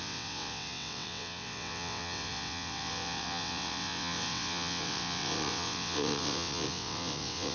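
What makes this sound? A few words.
tractor engine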